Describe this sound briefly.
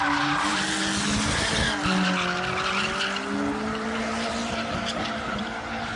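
A car engine revving up and down hard while its tyres squeal and skid, as in a drifting or burnout display.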